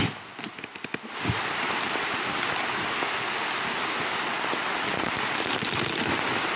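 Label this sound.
axe chopping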